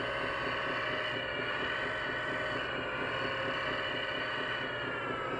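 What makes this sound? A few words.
RC excavator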